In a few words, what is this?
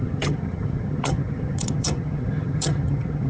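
slime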